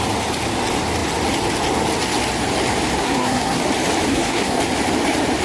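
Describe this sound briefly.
Fountain jets splashing steadily into a shallow pool.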